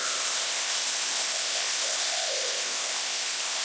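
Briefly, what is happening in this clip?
Steady rushing and splashing of a small waterfall falling into a pond, with faint distant voices.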